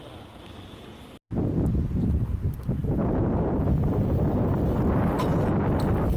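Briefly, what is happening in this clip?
Wind buffeting the microphone of a moving follow camera, loud and rough, with a few light clicks and rattles from bikes rolling over paving slabs.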